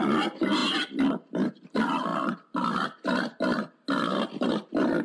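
Wild pig grunting in a steady series of short, rough grunts, about two a second.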